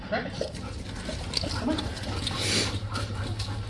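Labrador retrievers making faint, brief whines and small noises while being petted, over a steady low hum.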